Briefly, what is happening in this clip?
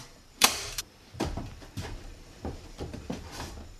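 Insect screen being handled and fitted over a plywood fan box: scattered sharp clicks and knocks.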